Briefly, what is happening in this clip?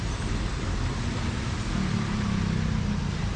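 Street traffic in the rain: vehicle engines running and passing under a steady hiss.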